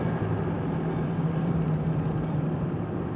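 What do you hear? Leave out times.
Steady engine and tyre noise of a Mercedes-Benz V-Class van, heard from inside the cabin while it drives along: an even low hum with no sudden events.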